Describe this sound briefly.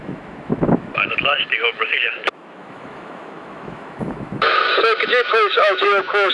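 Marine VHF radio chatter: bursts of thin, narrow-sounding voice that switch on and off abruptly, some with a steady whistle under them.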